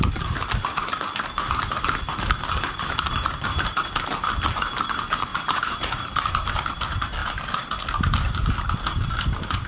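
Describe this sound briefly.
Hooves of laden pack animals clip-clopping at a walk on a concrete lane, a steady run of hoof clicks.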